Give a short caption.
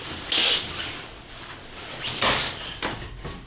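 Rustling of a padded winter coat being taken off.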